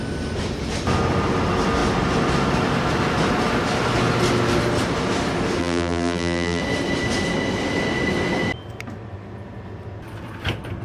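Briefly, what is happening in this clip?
Underground train running, with rattling wheels and high steady squeals.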